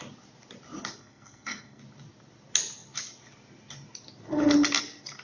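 Small scattered clicks and rustles of fingers working the screen's cable connector loose inside an opened fusion splicer. There is a sharp click a little before halfway and a louder stretch of rustling about two-thirds through.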